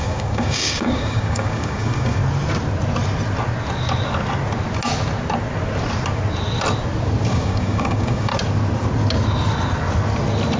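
Hand tool and spring hose clamp being worked onto a coolant hose at the throttle body: scattered light clicks and taps, one sharper click about four and a half seconds in, over a steady low hum.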